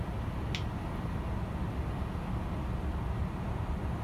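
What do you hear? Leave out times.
Steady low rumble of a Boeing 787-8's engines and rushing airflow, heard inside the cabin in flight.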